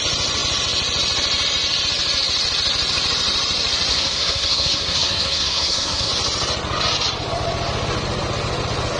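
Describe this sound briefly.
Home-built table circular saw running steadily, its blade ripping lengthwise through teak and mahogany logs. The high cutting hiss drops out and comes back several times as the logs are fed through, over a constant low drone.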